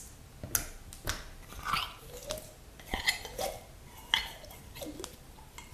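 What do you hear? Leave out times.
Clear jelly slime being pulled out of a plastic jar and handled by hand, making quiet, irregular sticky clicks and small wet pops.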